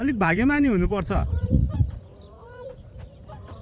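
Goose honking loudly for about two seconds, a wavering, nasal call, followed by fainter short bird calls.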